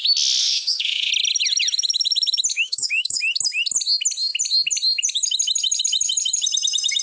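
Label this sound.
canary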